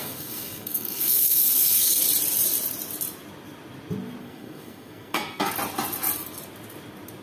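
Roasted sago pearls (sabudana) poured from a steel plate into a steel mixer-grinder jar, a hissing rattle of many small grains lasting about two seconds, followed by a few clinks and knocks of the steel jar and plate.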